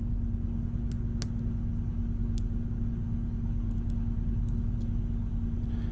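A steady low hum with a few faint, sharp metallic ticks scattered over it, the clearest about a second in. The ticks come from a pick and tension tool working the wafers of an Illinois Duo mortise cylinder, a triple-bitted wafer lock.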